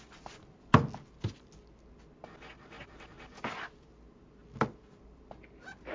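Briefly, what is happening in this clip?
Food preparation at kitchen counters: pizza dough being worked by hand in a bowl, with a few scattered knocks of utensils and bowls on the counter and soft rustling and breathing sounds.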